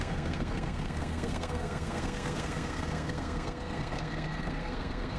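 Steady engine and road noise heard from inside a moving vehicle, heaviest in the low rumble.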